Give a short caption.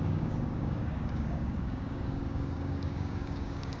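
A minivan's engine running at low speed as it passes close by, a steady low hum.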